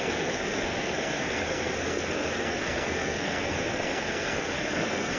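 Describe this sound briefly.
Loud, steady rush of water pouring out of a large drainage culvert.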